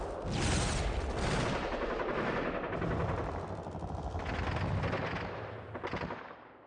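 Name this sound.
gunfire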